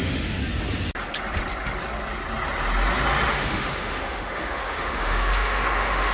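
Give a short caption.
Diesel railcar approaching and passing close by, its engine running and its wheels squealing briefly on the rails as it comes in. The sound swells to its loudest as it goes past.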